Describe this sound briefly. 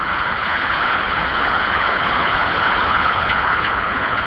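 Steady rushing noise of a bicycle rolling along a paved path, wind and tyre noise.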